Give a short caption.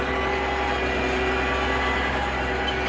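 Case IH Maxxum 140's six-cylinder diesel engine running steadily under load while pulling a drag harrow, with a steady whine over the engine note.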